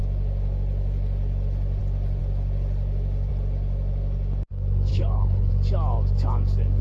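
Narrowboat engine running steadily, a loud low drone. It breaks off for an instant about four seconds in and comes back slightly louder.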